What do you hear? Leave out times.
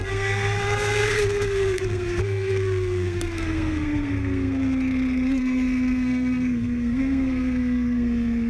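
Sport motorcycle engine at high revs heard from a camera mounted on the bike, over wind rush on the microphone.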